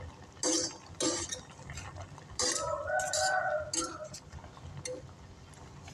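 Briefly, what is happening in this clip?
A utensil stirring in a stainless steel pot of boiling noodles and greens.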